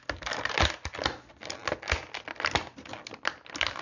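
Clear plastic packaging crackling and crinkling in quick, irregular sharp clicks as an action figure is worked out of it.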